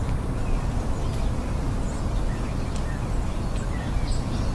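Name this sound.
songbird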